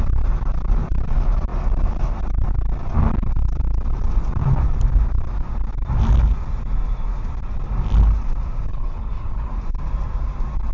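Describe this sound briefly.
Road noise of a car driving on a highway, heard from inside the cabin: a loud, steady low rumble of tyres and engine, broken by a few short thumps from bumps in the road.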